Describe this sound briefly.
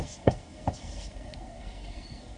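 Marker pen writing numbers on a whiteboard.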